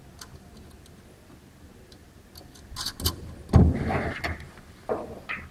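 Metal waveguide components being fitted together by hand, with flange screws turned and parts handled on a wooden table. A few faint clicks come first. From about two and a half seconds in there is a run of clicks, knocks and scraping, with a heavier thud about a second later and another near the end.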